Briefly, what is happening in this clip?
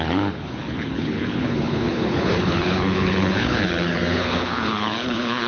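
Several motocross dirt bikes racing on a dirt track, their engines revving hard and overlapping, rising and falling in pitch with throttle and gear changes as they pass.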